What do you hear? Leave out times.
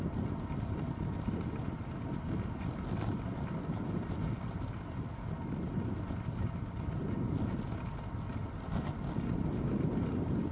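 Wind buffeting the microphone of a handlebar-mounted GoPro Hero 2 on a moving bicycle.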